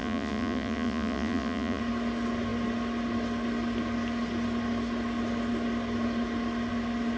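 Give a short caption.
Egg incubator humming steadily, a constant machine drone with one strong low tone and fainter higher tones over a low rumble, as from its fan motor running.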